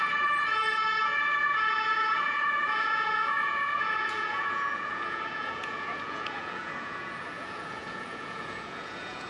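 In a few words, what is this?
siren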